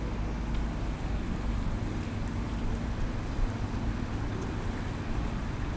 ULICA VITA KRAIGHERJA, Maribor, Slovenia - corners for one minute
one minute for this corner: ULICA VITA KRAIGHERJA 3